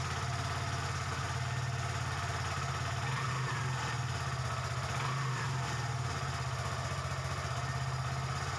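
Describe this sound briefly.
Kawasaki Barako III 175's fuel-injected single-cylinder four-stroke engine being kick-started cold: a few faint clicks and taps.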